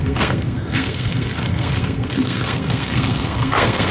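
Paper gift wrapping crinkling and rustling as it is pulled off a package by hand, with a couple of brief louder rustles.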